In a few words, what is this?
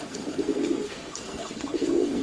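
animal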